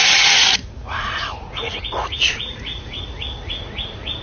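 Cordless drill running with its bit grinding against a steel vise jaw: a loud, harsh rasp that cuts off under a second in. Then a bird gives a run of quick, evenly spaced high chirps, about five a second.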